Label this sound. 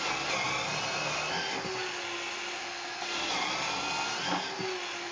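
drill press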